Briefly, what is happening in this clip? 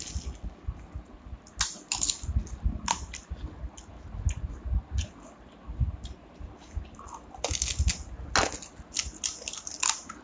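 Irregular cracks and crunches of crisp phuchka (pani puri) shells being broken open with the fingers and eaten, with close-up chewing and slurping.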